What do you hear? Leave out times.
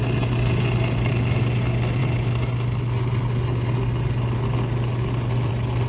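Steady low hum of a custom water-cooled PC running, its coolant pump and fans going.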